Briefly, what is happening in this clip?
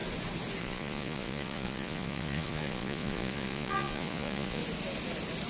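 Busy city-square street ambience: steady traffic noise mixed with the chatter of passing pedestrians.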